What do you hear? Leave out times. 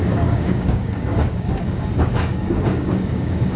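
Great Orme Tramway car, cable-hauled, rolling downhill on its rails heard from aboard, a steady low rumble with frequent clicks and knocks from the running gear.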